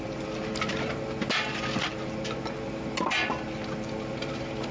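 Wooden cribbing blocks clunking against each other as they are pulled out from under a boat hull: sharp knocks about one and a half seconds in, at two seconds and around three seconds. A steady engine hum runs underneath.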